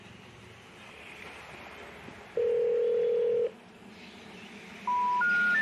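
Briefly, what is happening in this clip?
Telephone line tones.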